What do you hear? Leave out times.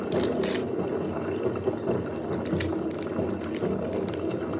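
Plastic packaging rustling and crinkling as a disposable vape is unwrapped by hand.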